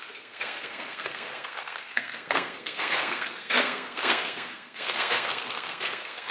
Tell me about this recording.
In a completely forgotten tunnel in an underground mine, walking in a very thick layer of calcite. Walking there is breaking calcite and this makes harsh noises.